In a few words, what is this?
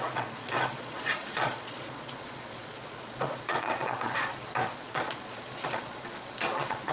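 stirring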